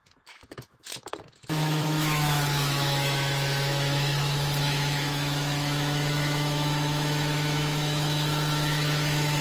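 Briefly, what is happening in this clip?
A few quiet clicks from quick-grip bar clamps being tightened.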